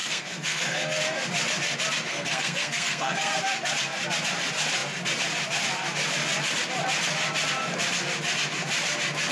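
Cururu ensemble: ganzá (notched bamboo scraper) scraped in a fast, even rhythm over the strumming of viola de cocho lutes, with voices now and then.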